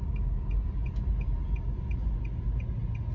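Car cabin noise while driving slowly in traffic: a steady low rumble of engine and tyres, with a faint, even ticking about four times a second.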